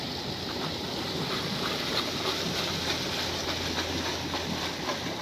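Stream water rushing, a steady even hiss.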